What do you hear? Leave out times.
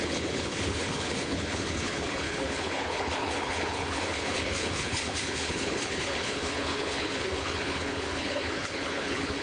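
Loaded tank cars of a freight train rolling past at trackside, a steady rumble of steel wheels on rail.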